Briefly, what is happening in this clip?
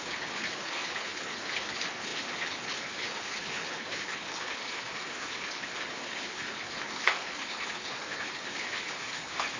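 Heavy rain pouring steadily onto pavement and a patio: a dense, even patter of drops. A few sharper single taps stand out.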